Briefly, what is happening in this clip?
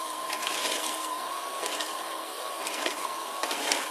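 JCB tracked excavator working a slope, its engine and hydraulics running with a steady high whine that dips briefly a few times, over scattered clicks and rattles of soil and stones as the bucket scrapes down the face.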